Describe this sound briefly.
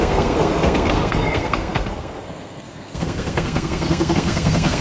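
OO gauge model trains running on the layout's track: a steady hum of the locomotive motors under a dense patter of wheel clicks over the rail joints.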